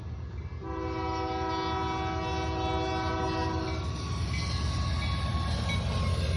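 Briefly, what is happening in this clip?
Union Pacific diesel locomotive air horns sounding a series of long and short blasts, the pattern of a grade-crossing warning, over the low rumble of the locomotives and passing freight cars.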